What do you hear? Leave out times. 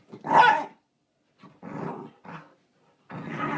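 Dogs play-growling during a tug of war over a rope toy.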